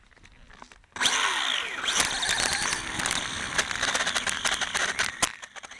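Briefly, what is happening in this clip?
Electric motor and drivetrain of a Venom GPV-1 radio-controlled motorcycle, picked up by a camera riding on the bike, with tyre and rattle noise from the tarmac.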